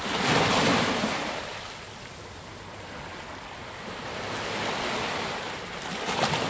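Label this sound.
ocean waves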